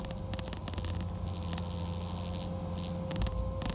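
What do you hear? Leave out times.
Bobcat T590 compact track loader's diesel engine running steadily under load, heard from inside the cab, with a steady high whine over it and frequent clicks and rattles.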